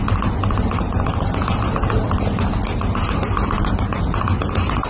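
A dog's teeth chattering in quick, irregular clicks, several a second, over a low steady hum: the chattering of a sighthound grinning with its teeth bared.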